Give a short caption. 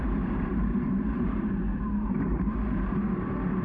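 Off-road race truck's engine running, a steady loud drone with little change in pitch.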